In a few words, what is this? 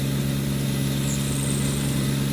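tractor engine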